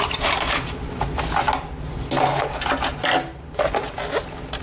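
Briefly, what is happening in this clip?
Cardboard boxes and a plastic-wrapped power adapter being handled and unpacked by hand: irregular rustling, scraping and light clicks and taps.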